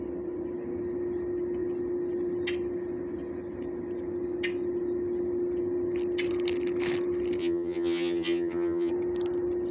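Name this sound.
machine hum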